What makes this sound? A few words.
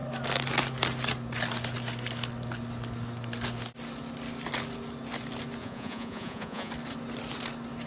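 aluminium foil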